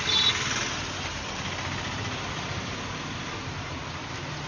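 Undampori deep-frying in a large iron wok, the hot oil sizzling, over a steady low rumble. A short high-pitched note sounds just after the start.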